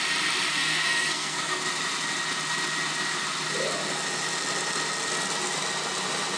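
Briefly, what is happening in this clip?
Oster Duralast Classic countertop blender running steadily at full speed with a constant whine, blending a thick chocolate cake batter.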